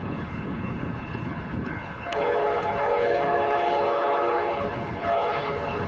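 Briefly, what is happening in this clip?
Amtrak passenger train's multi-chime air horn sounding the grade-crossing pattern: two long blasts, a short one and a long one, the last sliding down in pitch as it ends. The train's low running noise and wheel clatter on the rails follow.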